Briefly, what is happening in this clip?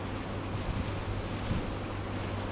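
Steady low hum of a ferry's engine under a continuous wash of wind and water noise, with wind buffeting the microphone.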